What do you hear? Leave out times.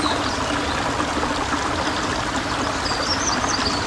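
Shallow stream flowing over flat rock, a steady rush of water.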